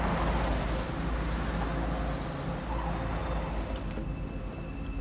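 Several sedans' engines running and tyres rolling on the road as the cars close in and pull up around another car, with a few light clicks near the end.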